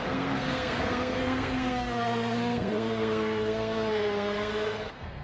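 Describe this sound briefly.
Rally1 rally cars' turbocharged four-cylinder engines driven flat out past the listener one after another, revving hard with fast rises and falls in pitch through gear changes and lifts.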